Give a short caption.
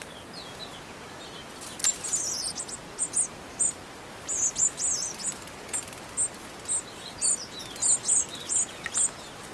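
Small songbirds chirping.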